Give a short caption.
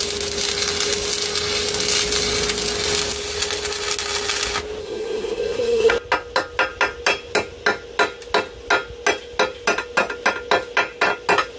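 Arc welding on steel.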